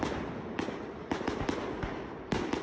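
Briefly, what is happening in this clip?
Aerial display firework shells bursting in rapid, overlapping volleys.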